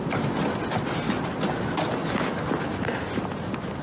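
Hurried footsteps on a hard pavement, about three quick steps a second.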